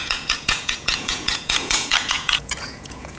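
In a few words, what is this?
spoon and bowl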